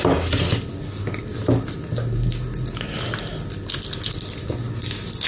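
Cardboard packaging being handled: soft rustles and faint ticks of paperboard, with a sharper tap about a third of half a second in and another near one and a half seconds in.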